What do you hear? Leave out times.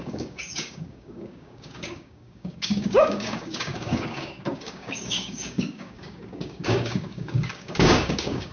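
Thumps and scrambling of a house cat running and leaping around a room, mixed with short animal cries.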